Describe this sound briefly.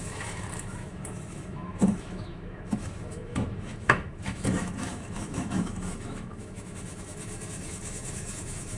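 Perforated steel skimmer scraping and sifting through the hot roasting salt in a kadhai, a gritty hiss of salt running through the mesh, with sharp clicks of peanuts and metal against the pan and a steel bowl now and then. This is the roasted peanuts being strained out of the salt they were roasted in.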